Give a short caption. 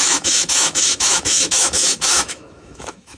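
Sandpaper on a small block rubbed by hand over a wood veneer inlay, in quick, even back-and-forth strokes.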